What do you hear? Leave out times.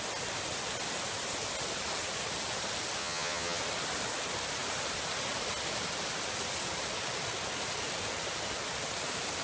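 Dry ice blasting gun with an extension tube, blasting compressed air and dry ice pellets against a hot casting mould to strip off release agent and contaminants.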